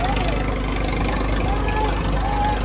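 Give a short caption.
Diesel engines of a Swaraj 855 and a John Deere tractor running steadily under load as the two pull against each other on a chain, with the voices of a crowd calling out over them.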